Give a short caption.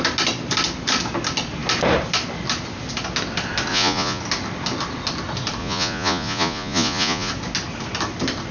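Small metal parts and tools being handled on a metal lathe's slide: an irregular run of light metallic clicks and taps.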